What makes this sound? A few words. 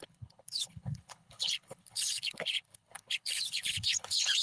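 sparrow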